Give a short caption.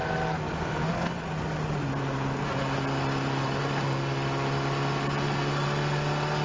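Open-wheel race car's engine at racing speed, heard from the cockpit with wind rush.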